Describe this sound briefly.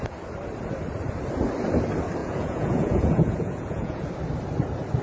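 Rushing torrent of muddy floodwater surging along a street, heard through a car window, with rumbling wind noise on the phone's microphone.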